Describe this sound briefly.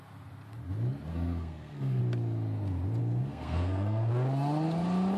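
Audi A4 wagon with an aftermarket exhaust, heard from inside the cabin.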